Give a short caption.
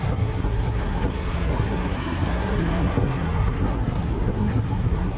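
Steady wind buffeting the microphone, with a heavy low rumble underneath.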